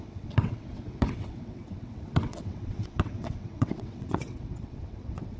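Basketball bouncing on asphalt: about six separate, sharp bounces at uneven intervals, as the ball is dribbled slowly.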